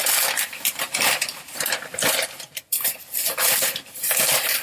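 A shipping package being torn open, its packing paper rustling and crinkling in irregular bursts.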